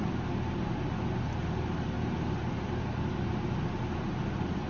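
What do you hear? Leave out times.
Steady low background rumble with faint steady hum lines and no distinct events.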